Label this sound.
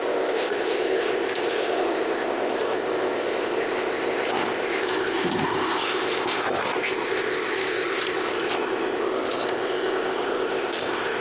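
boat engine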